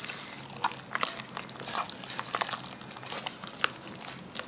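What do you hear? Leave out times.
A hand squeezing and stirring thick chocolate cake dough into milk in a metal bowl, giving a continuous run of wet squelches and small slaps. It starts after a brief silence.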